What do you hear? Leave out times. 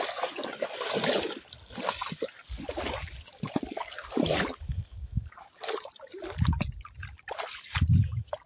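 Feet wading through shallow muddy water, an irregular run of sloshing and splashing steps.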